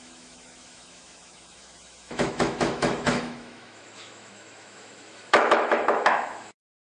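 A fist pounding hard on a door in two quick bursts of about five blows each, the first nearly two and a half seconds in and the second about three seconds later. The sound cuts out abruptly just before the end.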